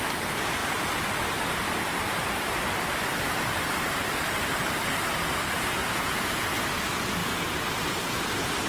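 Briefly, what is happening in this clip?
Mountain stream rushing and splashing over boulders in small cascades, a steady, unbroken roar of water.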